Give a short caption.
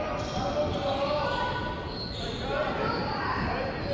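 Basketball bouncing on a hardwood court during play, with voices calling out, all echoing in a large gym hall.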